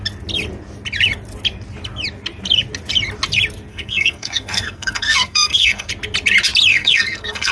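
A group of budgerigars chattering: many quick, short chirps and squawks overlapping, growing busier and louder in the second half.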